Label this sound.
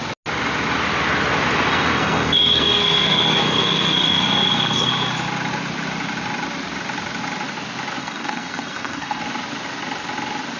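traffic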